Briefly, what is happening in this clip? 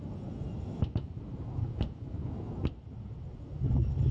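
Fireworks exploding at the Onigajo cliffs.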